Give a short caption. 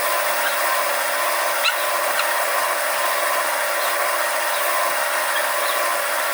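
Sieg SX2P mini mill spindle running steadily at about 870 rpm with a boring tool on fine feed opening the large hole of a steam-engine eccentric strap.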